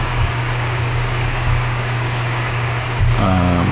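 Steady hiss with a low, even hum: the background noise of a home voice recording, with a tiny click just after the start. A man's voice starts again near the end.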